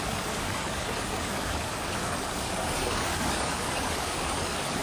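Floodwater rushing down a flooded street and churning around a tree trunk: a steady, even rushing noise.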